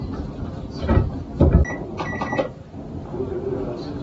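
A few soft knocks and clunks of household objects being handled, with a short run of bright clinks a little past halfway.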